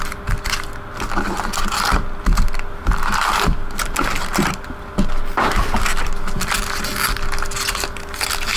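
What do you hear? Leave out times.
Foil-wrapped trading card packs crinkling and rustling as they are pulled out of a cardboard box and stacked, with irregular crackles and light taps.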